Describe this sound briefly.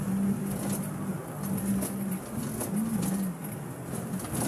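Road and engine noise inside a moving car's cabin on a highway: a steady rush of tyres and wind under a low engine drone that shifts slightly in pitch.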